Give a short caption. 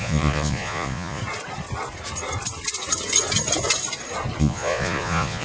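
A retriever wading and splashing through shallow water as it searches for a thrown rock, with dog sounds.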